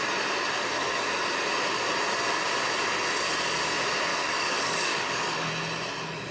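Handheld gas torch on a yellow fuel cylinder hissing steadily as its flame plays over a freshly poured silver bar in its mold. It fades and cuts off near the end as the valve is closed.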